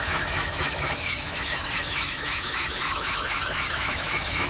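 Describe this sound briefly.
Water spraying steadily from a handheld hose nozzle into a wet dog's thick coat and onto the tub's floor grate, a continuous hiss.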